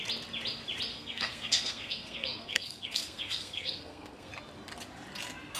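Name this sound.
bird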